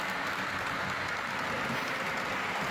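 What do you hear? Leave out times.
HO scale model train running steadily on the track: the Walthers Trainline GP15-1 diesel locomotive and the freight cars it is pulling roll along in an even, unbroken noise.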